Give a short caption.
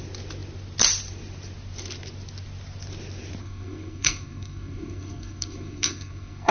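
Lego Technic plastic parts clicking and knocking together as they are handled: sharp single clicks at irregular intervals.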